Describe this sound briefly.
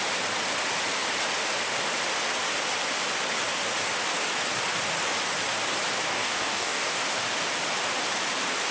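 Fast, clear stream rushing over boulders in a rocky riverbed: a steady, loud rush of water with no breaks.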